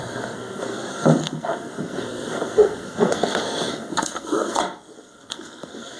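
Footsteps on a staircase: several irregular knocks over a steady hiss, the loudest about a second in and again just before five seconds.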